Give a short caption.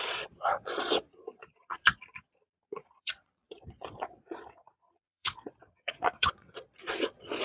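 A man chewing mouthfuls of fish curry and rice eaten by hand, with some crunchy bites of raw vegetables or chilli, in irregular bursts separated by short pauses.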